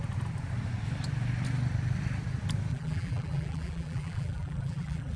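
A motor engine running steadily with a low hum, with a few faint, short, high clicks on top.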